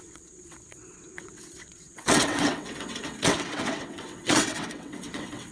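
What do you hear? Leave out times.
Sledgehammer blows on the thin sheet-metal firebox of an old charcoal grill, which is not cast iron.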